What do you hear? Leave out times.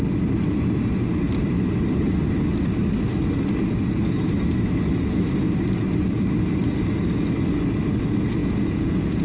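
Steady cabin noise inside a jet airliner on approach: an even rumble of engines and airflow, heaviest in the low end, with a faint steady high tone above it.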